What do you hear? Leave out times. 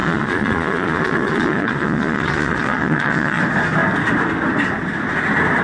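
Freight hopper cars rolling past at close range: a steady rumble of steel wheels on rail.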